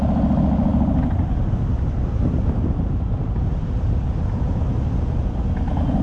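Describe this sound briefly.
Yamaha Raider's V-twin engine running steadily at a slow cruise, heard from the saddle with road noise.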